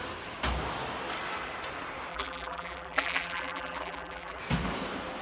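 Ice hockey play on a rink: about four sharp knocks from sticks, puck and boards, two of them heavier thumps, over the steady hiss of skates and rink noise.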